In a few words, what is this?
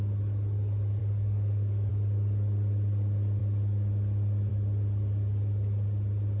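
aircraft engine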